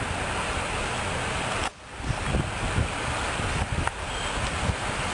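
Ocean water washing around a pier pylon, a steady rushing noise, with wind rumbling on the microphone. The sound drops out briefly a little over one and a half seconds in.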